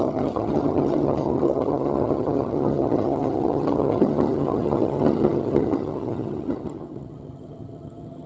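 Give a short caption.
Keikyu electric train moving past, wheels clicking and rattling over the rails.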